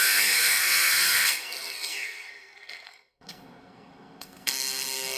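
A bench grinder grinding metal, then spinning down with a falling whine after about a second and a half. After a short break, an AC TIG welder's arc starts buzzing steadily on aluminium near the end.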